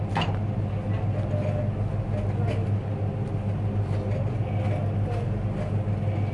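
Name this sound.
room tone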